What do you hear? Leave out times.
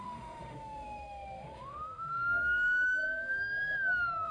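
Fire apparatus sirens.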